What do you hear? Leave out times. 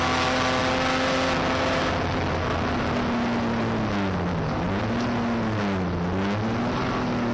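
Racing car's engine heard from inside the cockpit, very loud throughout.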